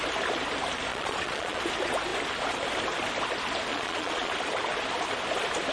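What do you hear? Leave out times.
Steady rushing noise like a flowing stream.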